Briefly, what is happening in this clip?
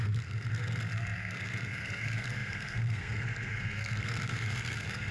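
Snowmobile engine pulling away under throttle.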